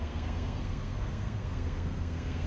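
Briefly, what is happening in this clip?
Car driving, with engine and road noise running steadily.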